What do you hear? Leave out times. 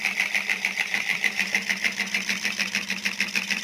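Homemade toy steam engine running: its CD flywheel spins and the wire crank drives the syringe piston with a fast, steady mechanical rattle.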